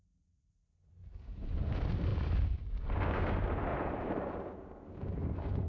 Soundscapes > Nature
It didn't follow the prompt but I kept the sound.) • Audacity → View → Toolbars → Device Toolbar • select the Audio Host (Windows WASAPI) • choose the correct recording device (Loopback Option) For example, you might see: "Speakers (Realtek High Definition Audio) (loopback)" The sounds are carefully selected and remixed on WaveLab 11. The sound is semicorrupt because it misses the high frequencies at the beginning of each roar subsection. WaveLab 6 has a good harmonization tool for future edits.
dirt, earthshifting, shift, terrain, displacement, rocks, groundshift, tectonic, landslide, ground-shattering, avalanche, stone, upheaval, quake, descent, tumble, cascade, rupture, falling, stones, crumble, cascading, soil